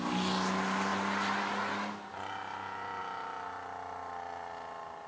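A car driving past: engine and exhaust loud for about two seconds, then a steady engine note that slowly falls in pitch and fades near the end.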